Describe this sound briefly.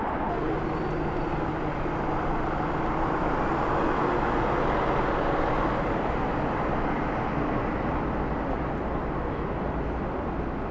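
City street traffic.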